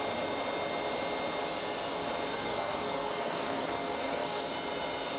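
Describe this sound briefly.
Large hydraulic forging press and shop machinery running: a loud, steady hiss and drone with a few faint high whines and no blows or impacts.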